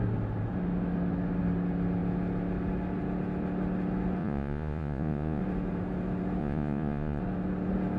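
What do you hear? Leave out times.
2020 Yamaha MT-10's crossplane inline-four engine under way.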